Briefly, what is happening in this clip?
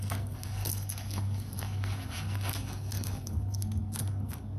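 Stainless steel link bracelet of a Hugo Boss Globetrotter chronograph clicking and rattling in quick, irregular ticks as it is handled and fitted around the watch box's cushion, over a steady low hum.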